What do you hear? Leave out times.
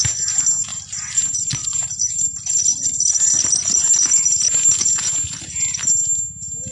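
Hooves of a small Punganur bull clopping irregularly on a dirt path as it is led on a rope, with light jingling.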